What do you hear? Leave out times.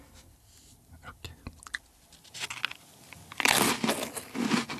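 Close-miked eating sounds: chewing and slurping of spicy cold buckwheat noodles, with many irregular wet mouth clicks and smacks.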